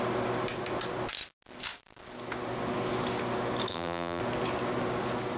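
Light clicks and knocks of an AR-15-style rifle being handled, over a steady room hum. The sound cuts out for about half a second around one and a half seconds in.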